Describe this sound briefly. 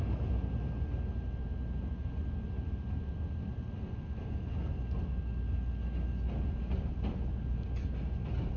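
A CTA 5000-series 'L' train passing close by on elevated track, its wheels clattering over the rails.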